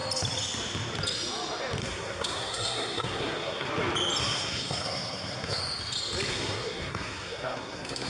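Basketball game sounds on a hardwood gym floor: sneakers squeak in short, high-pitched chirps again and again, and the ball is dribbled with sharp bounces. The large hall is echoey.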